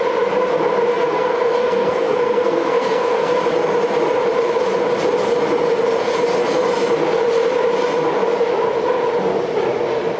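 Tokyo Metro 10000 series ten-car electric train running through the station without stopping, its wheels clicking over the rail joints, with a steady whining tone throughout. The sound fades over the last second or two as the train leaves.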